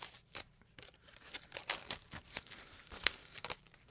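Plastic shrink-wrap being torn and crinkled off a CD case: an irregular run of crackles and small rips, with one sharper snap a little after three seconds in.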